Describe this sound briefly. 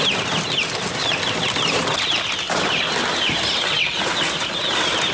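A brooder full of young chicks peeping constantly, many short high falling peeps overlapping, with scattered knocks and rustles.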